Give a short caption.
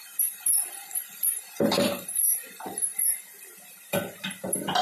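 Perforated metal ladle scraping and knocking against an iron kadai while stirring thick tomato-onion paste, with many light bangle clinks.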